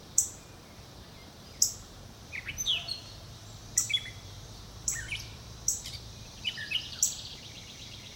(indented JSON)
{
  "title": "Disc Golf Course, Mississinewa Lake State Recreation Area, Peru, IN, USA - Birdsong at Mississinewa Lake",
  "date": "2020-07-18 20:40:00",
  "description": "Sounds heard at the disc golf course, Mississinewa Lake State Recreation Area, Peru, IN 46970, USA. Part of an Indiana Arts in the Parks Soundscape workshop sponsored by the Indiana Arts Commission and the Indiana Department of Natural Resources. #WLD 2020",
  "latitude": "40.70",
  "longitude": "-85.95",
  "altitude": "236",
  "timezone": "America/Indiana/Indianapolis"
}